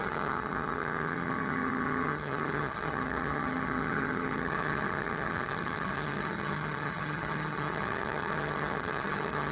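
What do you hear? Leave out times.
Motocross bike engine running steadily.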